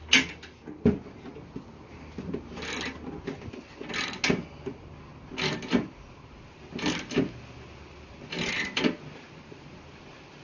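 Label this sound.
ratchet wrench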